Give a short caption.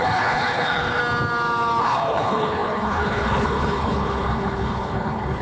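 Fire engine on an emergency response.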